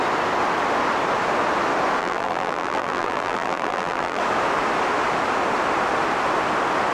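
Shell Falls, a waterfall on Shell Creek running high with snowmelt, heard as a steady, even rush of falling water.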